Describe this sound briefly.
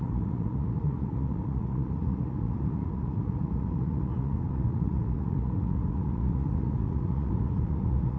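Cabin noise inside a Boeing 737-8 MAX on final approach: a steady deep rumble of airflow and the CFM LEAP-1B engines at approach power.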